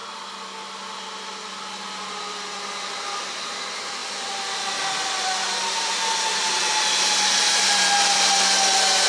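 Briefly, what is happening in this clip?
Red DB Regio electric multiple unit pulling into the station, its traction motors whining in several tones that fall in pitch as it slows. It grows steadily louder as it comes close.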